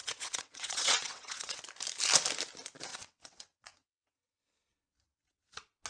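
Foil Pokémon booster-pack wrapper crinkling and tearing as it is pulled off the cards, for about three and a half seconds, then stopping. Near the end, two short knocks, the second with a soft low thump.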